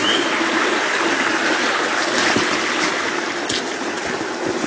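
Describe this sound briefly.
Shallow spring-fed stream of water flowing steadily over stones and mud, a continuous even rush.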